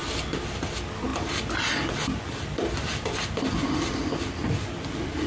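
Shaving brush working lather onto the face: faint soft swishes of wet bristles on skin, with a few small clicks.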